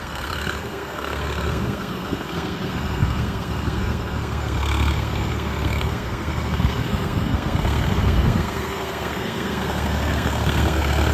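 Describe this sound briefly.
John Deere 5210 tractor's diesel engine running as the tractor drives through shallow floodwater.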